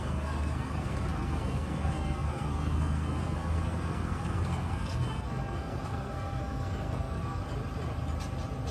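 Steady low engine hum over busy outdoor-market noise, easing about five seconds in, with a few faint clicks near the end.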